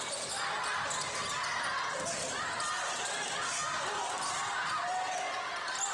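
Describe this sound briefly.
A basketball being dribbled and bouncing on a hardwood gym floor during play, with players and spectators calling out over it.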